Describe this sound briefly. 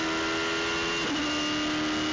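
Radical SR3 race car's motorcycle-derived four-cylinder engine heard onboard under full throttle.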